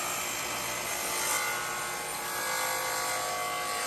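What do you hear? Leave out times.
Table saw switched on, its motor and blade spinning up to a steady high whine.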